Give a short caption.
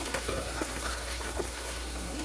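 Chicken pieces and curry leaves deep-frying in hot oil in a small steel kadai: a steady sizzle and bubbling, dotted with many small crackles.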